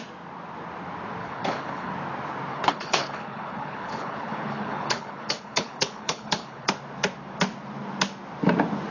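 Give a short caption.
Cooper's hammer knocking on a wooden whisky barrel: a few scattered sharp knocks.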